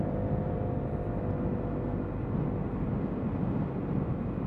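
Lexmoto Aura 125 scooter's engine running while cruising at a steady speed, mixed with steady wind rush; a faint whine fades out over the first two seconds or so.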